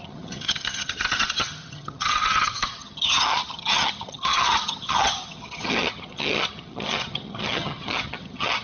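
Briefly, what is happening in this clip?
Raw celery stick bitten and chewed close to the microphone.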